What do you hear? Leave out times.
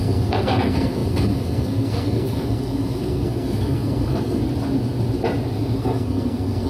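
Shinano Railway 115 series electric train heard from inside the car while running: a steady low rumble and hum.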